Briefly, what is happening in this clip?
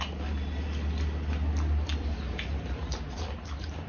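Eating sounds: chewing, mouth clicks and smacks, and fingers working rice on a banana leaf, heard as scattered sharp clicks over a steady low hum.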